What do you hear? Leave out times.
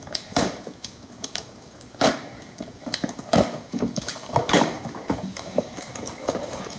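Cardboard trading card blaster box being handled and opened by hand.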